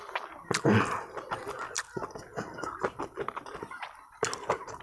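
Eating sounds of duck biryani eaten by hand off a banana leaf: chewing, with a run of small wet clicks and smacks and a louder one about a second in.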